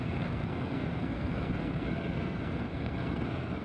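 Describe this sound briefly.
Daelim Daystar 125cc motorcycle cruising at a steady speed, its engine running under wind rushing over the microphone.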